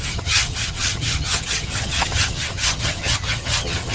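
Steady rhythmic scraping, about four strokes a second, like something being rubbed or sawn back and forth.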